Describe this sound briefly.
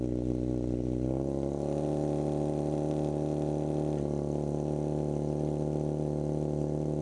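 Car engine just after a cold start, idling with a steady, even exhaust note.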